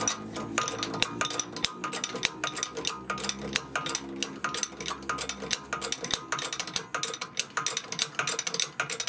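Rapid, irregular clicking as a shop press slowly forces a silent block bushing into a car's front suspension control arm, with a low hum that dies away about one and a half seconds in.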